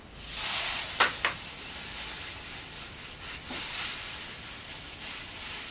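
Granulated sugar poured from a paper bag into a small glass bowl: a faint hiss and rustle of the bag and falling sugar, with two light clicks about a second in.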